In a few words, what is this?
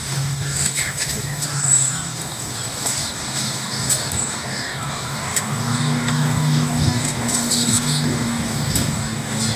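vehicle engine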